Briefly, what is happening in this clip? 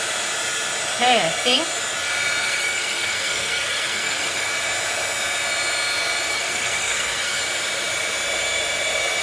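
Craft heat tool running steadily, blowing hot air over crackle paste on paper to dry and crack it: an even whir with a faint steady high whine.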